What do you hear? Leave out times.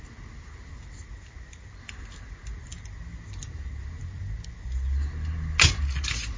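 Small plastic and metal parts clicking and rattling as the gears of a Hornby APT model locomotive's motor bogie are fitted back together by hand.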